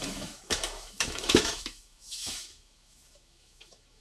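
A few light knocks and clatters of hard objects being moved about on a work table, the loudest about one and a half seconds in, then a brief soft rustle.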